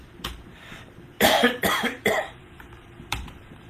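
A man coughs three times in quick succession about one and a half seconds in, with a few single sharp clicks before and after.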